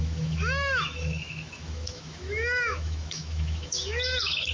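An animal calling three times, each call a short rising-then-falling note with overtones, some led by a brief high chirp, spaced about one and a half to two seconds apart.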